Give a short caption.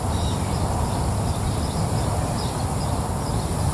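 Outdoor ambience.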